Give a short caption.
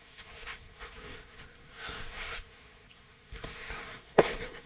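Rustling and scraping of packaging being handled during unboxing, with a couple of knocks.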